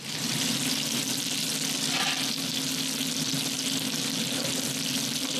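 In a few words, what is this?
frying pan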